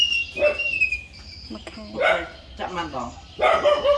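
A dog barking: two short barks, about two seconds in and again near the end.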